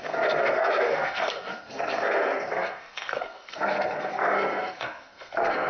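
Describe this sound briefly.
Dog growling in play while tugging on a rope toy.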